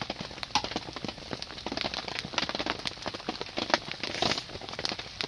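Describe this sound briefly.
Rain pattering and dripping on a surface: a dense, irregular run of small taps.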